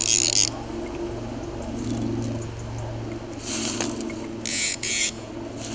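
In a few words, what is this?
fishing reel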